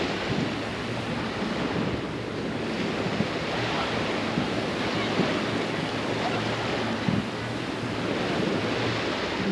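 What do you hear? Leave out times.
Beach ambience: small sea waves washing steadily onto the shore with wind, and faint scattered voices of beachgoers.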